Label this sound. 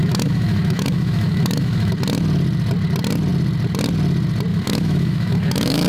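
V-twin engine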